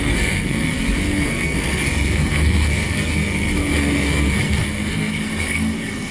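Sportfishing boat's engines running with a low drone that swells and eases, over wind and rushing wake water.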